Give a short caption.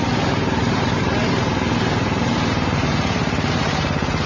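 Engine-driven hammer-mill grinder for spice roots such as galangal, powered by a 6.5 hp engine, running steadily at speed.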